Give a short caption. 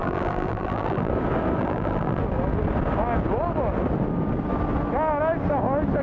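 Honda Hornet 600 inline-four engine at high revs on the move.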